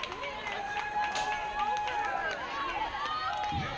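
Softball players and spectators shouting and calling out over one another, with a long drawn-out call near the start.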